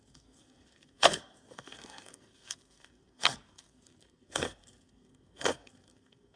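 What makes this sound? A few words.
slime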